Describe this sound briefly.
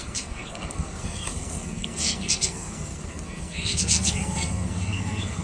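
Young chicks feeding on scattered grain.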